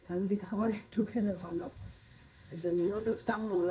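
Vegetables sizzling as they stir-fry in a pan, heard faintly beneath a voice speaking in two stretches.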